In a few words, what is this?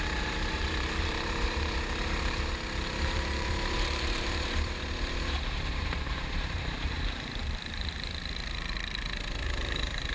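kart engine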